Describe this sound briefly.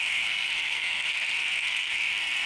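Loud, steady rushing roar of a waterfall pouring into a plunge pool.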